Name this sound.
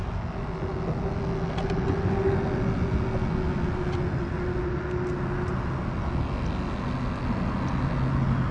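road traffic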